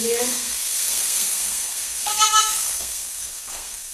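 Doe goat bleating just after kidding: a call that ends about half a second in, then a short, higher-pitched bleat about halfway through, the loudest sound.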